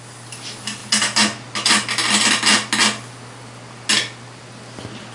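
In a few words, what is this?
clinking objects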